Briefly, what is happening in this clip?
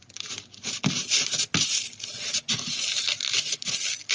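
Red glitter slime being pressed and kneaded into clear plastic beads: a dense, continuous crunching and crackling of the beads popping in the slime, with brief pauses between squeezes.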